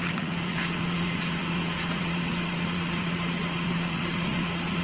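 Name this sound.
machine hum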